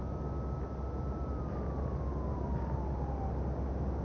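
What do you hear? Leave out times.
Night-time city ambience: a steady low rumble.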